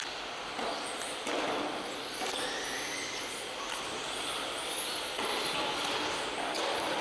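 1:10 electric touring cars of the Modified class racing in a sports hall: high motor whines rising and falling as the cars pass, over a steady hall echo. Several sharp clicks, the loudest under half a second in.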